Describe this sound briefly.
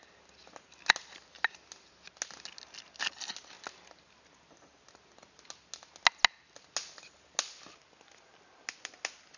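Large kitchen knife chopping and slicing shallots, chili and green stems on a wooden chopping block: irregular sharp knocks, some in quick runs, with crinkling and crackling in between.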